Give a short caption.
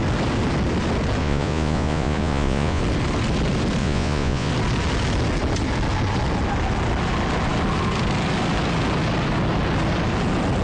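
Go-kart engines running on the race track, loud and continuous, with the pitch rising and falling as the karts accelerate and lift.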